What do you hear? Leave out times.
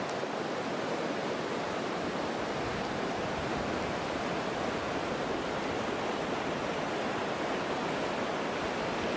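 Steady rush of river water flowing over the rocks of a mountain riverbed.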